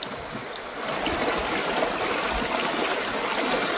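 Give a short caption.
River water flowing: a steady rush.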